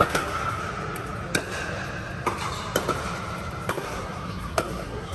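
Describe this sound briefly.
Pickleball rally.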